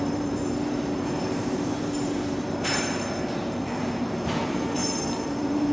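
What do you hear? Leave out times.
Twin-line steel tube drawbench running: a steady machine hum that swells and fades in stretches.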